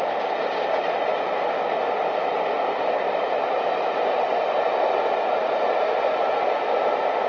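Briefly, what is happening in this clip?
Steam locomotive 35028 Clan Line passing with its train of Pullman coaches.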